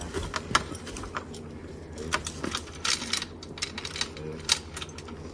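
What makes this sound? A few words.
metal clinking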